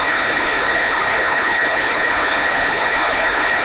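Embossing heat gun blowing steadily, a constant fan rush with a high whine, aimed at a small paper button to melt and smooth its embossing powder.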